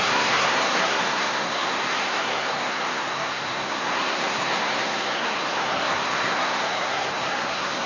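Steady street ambience: a continuous, even hiss of road traffic, with no single passing vehicle standing out.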